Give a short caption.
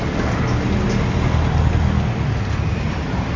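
Steady low engine-like rumble, with a few light clinks of metal utensils against stainless steel bowls.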